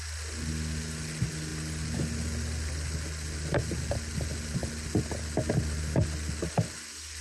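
A steady low hum with a few light clicks and knocks scattered over it. The hum cuts out briefly near the end, then returns.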